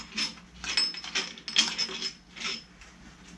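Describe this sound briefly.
Metal hand tools and engine parts clinking and clattering.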